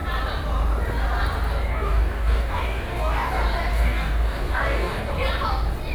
Taipei, Taiwan - Walking into the MRT
Walking into the MRT, Sony PCM D50 + Soundman OKM II
Taipei City, Taiwan, 24 May